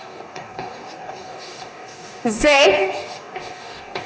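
Chalk writing on a blackboard: a run of short, faint scratching strokes as words are written.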